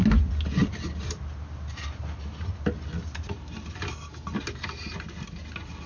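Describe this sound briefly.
Cordless drill-driver driving screws into the wooden panel of a nest box.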